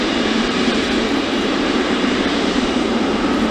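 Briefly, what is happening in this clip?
Boeing 777F's twin GE90 turbofan engines at taxi power as the freighter taxis past and onto the runway. The jet noise is a steady rush with a faint whine.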